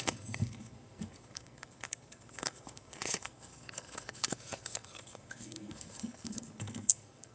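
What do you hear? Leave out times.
Paper and plastic packaging crinkling and tearing as a naloxone box and syringe wrapper are handled and opened, with irregular sharp clicks and taps from the small glass vial being handled.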